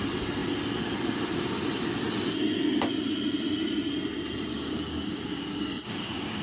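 Steady rushing noise of a roadside food stall, with gas burners running under the cooking pots and street traffic going by. A faint clink comes about three seconds in.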